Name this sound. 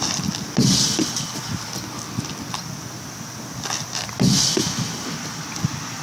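medicine ball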